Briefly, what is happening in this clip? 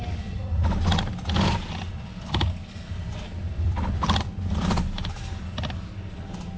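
Wind rumbling on the microphone of a camera on a moving bicycle, with irregular rattles and creaks from the ride.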